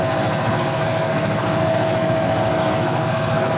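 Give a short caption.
Engine of a small wooden fishing boat running steadily while under way, with a constant high hum through it.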